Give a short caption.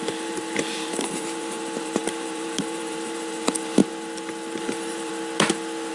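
Computer keyboard keys and mouse buttons clicking at irregular intervals as a spreadsheet formula is typed and cells are selected.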